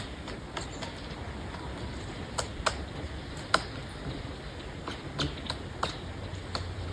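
Pileated woodpecker pecking and chiselling at a rotten fallen log: faint, irregularly spaced sharp knocks, about a dozen, the loudest two a little before the middle.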